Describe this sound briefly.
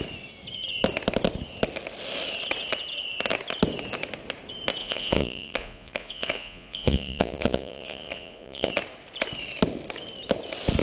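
Fireworks going off in a dense, continuous run of bangs, pops and crackles, with short high whistling tones repeating in between.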